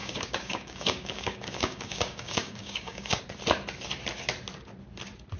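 Tarot deck being shuffled by hand: a rapid run of soft papery card flicks and riffles that thins out near the end.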